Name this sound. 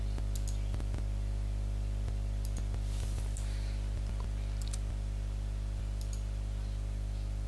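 computer mouse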